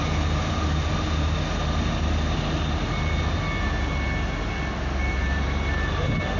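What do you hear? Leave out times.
Northern multiple-unit passenger train pulling away, a low pulsing rumble with a faint whine above it, slowly fading as it draws off.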